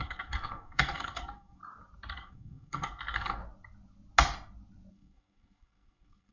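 Typing on a computer keyboard in quick bursts of key clicks, with one harder single keystroke about four seconds in. The keys go quiet for the last couple of seconds.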